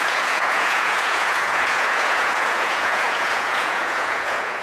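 Audience applause that starts suddenly and slowly dies away toward the end.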